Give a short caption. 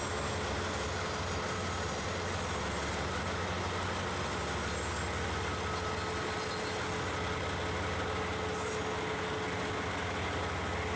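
Diesel-electric freight locomotives, among them a 442 class and a CFCLA EL class, passing slowly at walking pace: a steady low diesel engine drone with the rumble of wheels on the rails.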